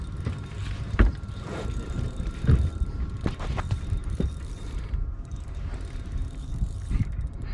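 Fishing reel ticking and whirring as line is wound in against a big hooked flathead, with scattered knocks, two of them louder, against the boat.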